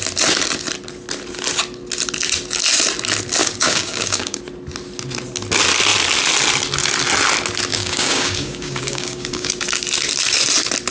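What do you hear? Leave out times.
Foil wrappers of 2008 Donruss Elite Extra Edition baseball card packs crinkling and tearing as the packs are opened by hand. The sound comes in repeated bursts.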